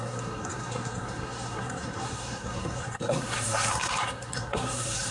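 Thick chili simmering in an enameled cast-iron pot over a low steady hum. A little past halfway a wooden spoon stirs through the chili with wet squishing, and near the end there is a single sharp knock of the spoon against the pot.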